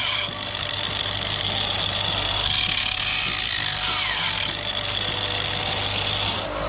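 Handheld electric angle grinder with an abrasive disc grinding the rough surface of a cast aluminium effects-pedal enclosure, a steady whine that grows harsher whenever the disc bears harder on the metal. This is the cleanup of the casting before polishing and plating. The grinding cuts off near the end.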